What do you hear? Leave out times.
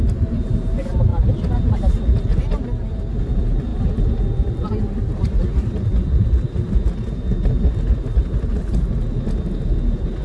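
Road and engine noise heard inside a moving car's cabin: a steady low rumble of tyres and engine as the car drives along.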